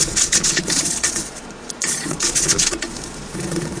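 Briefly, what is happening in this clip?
A spatula scrapes and taps against a glass mixing bowl as stiff cookie dough is mashed together, with scattered sharp clicks.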